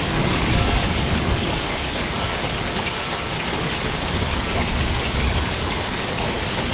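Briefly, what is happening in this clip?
Steady rain falling.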